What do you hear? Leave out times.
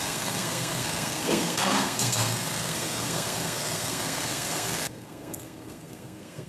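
Urad dal imarti deep-frying in hot oil in an iron kadhai: a steady sizzle of bubbling oil.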